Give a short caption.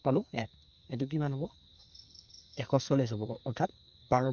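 A voice speaking in short phrases, with steady high-pitched tones running behind it and short pulsed chirps coming and going.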